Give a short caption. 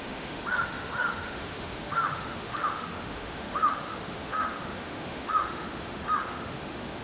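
An animal calling over and over.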